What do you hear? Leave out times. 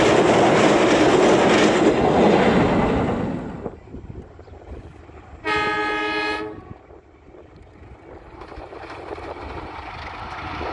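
Diesel-hauled passenger train: a horn blast.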